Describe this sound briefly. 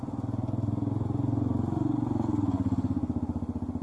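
A motor vehicle's engine passing close on the road.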